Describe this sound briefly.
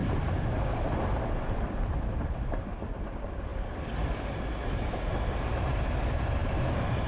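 Off-road vehicle driving along a gravel dirt track, a steady rumble of tyres and engine.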